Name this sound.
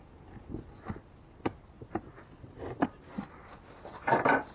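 wood knocks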